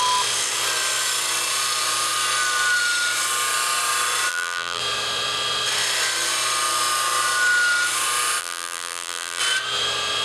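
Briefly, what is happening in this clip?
Burr King X400 belt grinder, its 1 hp motor driving a coated abrasive belt, grinding the edge of a steel lawnmower blade.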